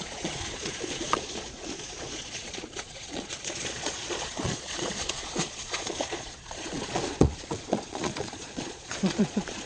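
Hooked California halibut thrashing at the surface beside a small boat as a landing net is worked under it: irregular splashing and sloshing of water, sharpest about three-quarters of the way through.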